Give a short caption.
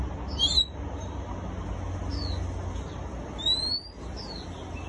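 Caged oriental magpie-robin singing.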